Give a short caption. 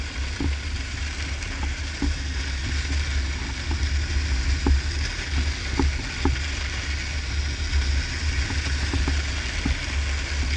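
Wind buffeting the camera microphone in a steady low rumble, over the hiss and scrape of a snowboard sliding across ice, with scattered sharp clicks.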